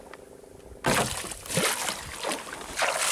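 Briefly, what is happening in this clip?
Water splashing and sloshing as a hooked sailfish thrashes at the surface beside the boat.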